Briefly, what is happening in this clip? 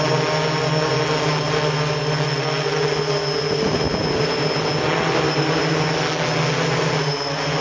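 Octocopter's eight electric motors and propellers running in flight, heard from on board the camera craft: a steady multi-pitched whine whose pitches waver slightly as the motors adjust speed.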